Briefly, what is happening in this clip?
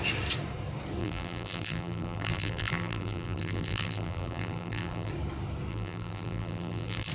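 Scattered small clicks and ticks from wires and plastic toy parts being handled on an opened circuit board, over a steady low hum.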